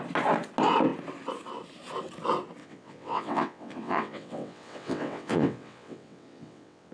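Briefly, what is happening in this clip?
Hands rubbing, folding and pressing glued leather onto a plastic seat-belt buckle.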